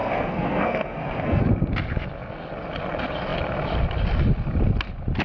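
Skateboard wheels rolling on rough asphalt, a steady gritty rumble, with sharp clacks of the board about two seconds in and twice near the end.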